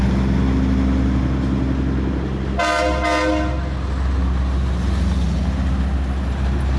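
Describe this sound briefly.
Heavy diesel engines of semi tractors, among them a Kenworth W900, rumbling as they pull slowly past.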